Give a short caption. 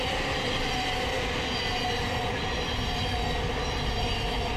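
A train running along the line.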